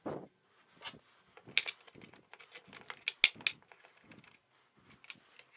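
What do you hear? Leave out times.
Hand work at a woodworking bench during a glue-up: small clicks and knocks of bar clamps, boards and loose screws being handled and set.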